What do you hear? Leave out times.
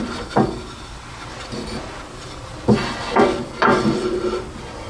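Pieces of cut cherry wood being handled on a saw table: a series of sharp wooden knocks and short scrapes as the cut-out center block is pushed free of the thick box frame and set down.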